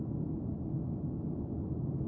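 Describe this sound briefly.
Steady low rumble inside the cabin of a Boeing 767-300ER in flight: engine and airflow noise heard from a window seat beside the wing.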